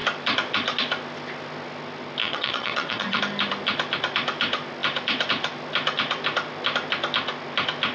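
A computer keyboard key tapped rapidly and repeatedly, about five taps a second, in a short run, then a longer run after a pause of about a second, stopping shortly before the end: the usual way of getting into the BIOS setup while the PC boots.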